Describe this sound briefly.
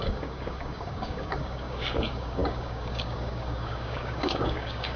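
Solo canoe being lined by hand down a shallow, rocky riffle: water running and rippling around the hull, with irregular knocks and splashes from wading steps and the canoe touching stones.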